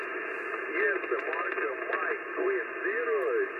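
Single-sideband receive audio from an Icom IC-740 HF transceiver on the 15 m band: steady band hiss, cut off sharply above about 3 kHz. A distant station's voice comes through faintly from about half a second in.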